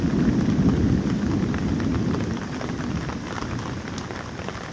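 Distant thunder rumbling and slowly dying away, from a thunderstorm about 3–4 km off, over steady light rain with small drops ticking on leaves.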